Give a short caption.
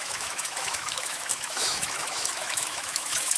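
Several hooked fish thrashing at the water's surface on a multi-hook line, a steady splashing with many small sharp splashes throughout.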